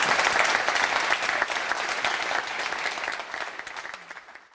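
Audience applauding, many hands clapping at once, slowly fading away and stopping just before the end.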